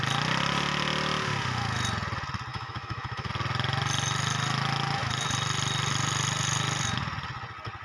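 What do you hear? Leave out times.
Engine running with a fast, even chugging.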